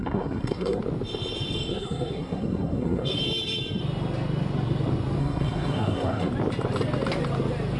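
Motorcycle ride through busy street traffic: the engine hums under street noise and voices. Two high-pitched horn toots come about a second in and just past three seconds, with a fainter one near six seconds.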